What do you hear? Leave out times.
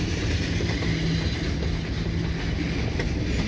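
Freight train's cars rolling past on the adjacent track: a steady low rumble with the wheels clicking over the rail joints.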